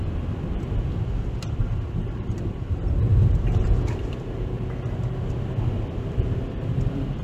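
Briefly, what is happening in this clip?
Inside the cabin of a Mazda 3 with the 1.6 MZR four-cylinder engine, engine and road noise make a steady low rumble as the car is driven at speed.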